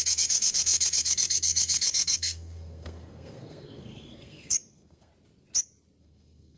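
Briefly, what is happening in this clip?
Olive-backed sunbird calling.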